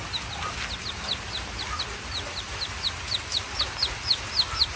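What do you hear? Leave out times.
A hen clucking in a quick, even run of short clucks, with chicks peeping high and fast around her.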